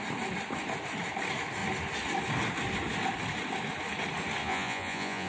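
A machine running steadily, a continuous mechanical noise with no clear change.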